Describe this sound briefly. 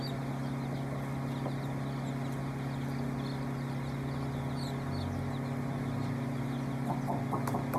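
Young chicks peeping faintly over a steady low hum.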